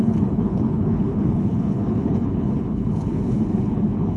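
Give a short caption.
A car driving along a winding asphalt road, its engine and tyre noise making a steady rumble, with a few faint clicks.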